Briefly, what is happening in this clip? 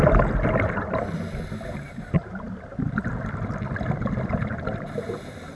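Scuba diver breathing through a regulator underwater: a hissing breath in through the demand valve.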